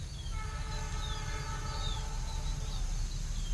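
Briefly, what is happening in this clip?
Diesel locomotive approaching, its engine rumble growing steadily louder.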